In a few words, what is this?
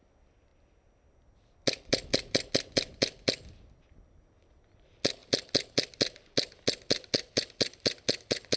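airsoft gun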